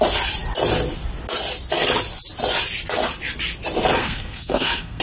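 Metal spatula stirring and scraping roasting rice around a stainless steel wok: repeated scraping strokes with sharp metal clicks, the grains rasping against the pan.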